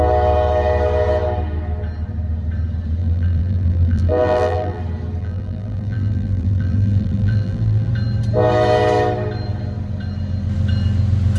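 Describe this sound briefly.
Kansas City Southern GE diesel locomotives approaching, their low engine rumble growing louder as they near. Over it the lead unit's multi-chime air horn sounds a sequence of blasts: long, long, short.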